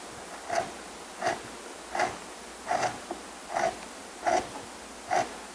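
Steel chisel scraping excess Bondo wood filler, half-cured and still tacky, off painted wood door trim: short scrapes repeated evenly, about one every three-quarters of a second.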